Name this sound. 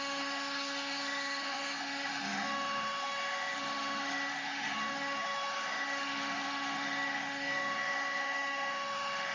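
CNC router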